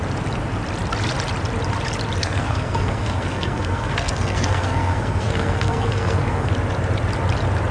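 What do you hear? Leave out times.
River water lapping and splashing at the bank, over the low, steady engine drone of a passing motor cargo barge.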